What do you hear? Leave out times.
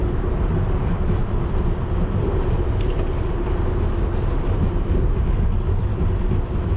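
Steady wind rush and tyre rolling noise from a moving bicycle, picked up by a bike-mounted action camera, with deep rumble from wind on the microphone and a constant low hum.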